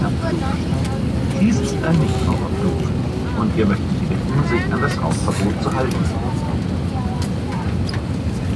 EuroAirport Basel-Mulhouse-Freiburg - boarding announcements
passengers boarding the plane, taking seats, putting their seat-belts on, putting away their carry on, quieting down children, flight announcements.